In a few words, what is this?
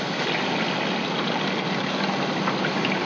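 machinery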